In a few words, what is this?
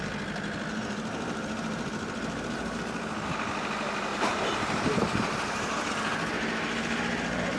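car engine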